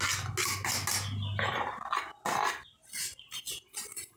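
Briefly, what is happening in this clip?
A fork clinking against a bowl as eggs are beaten.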